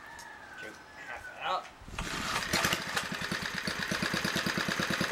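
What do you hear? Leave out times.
A 1976 Briggs & Stratton 60102 two-horsepower single-cylinder air-cooled engine is pull-started.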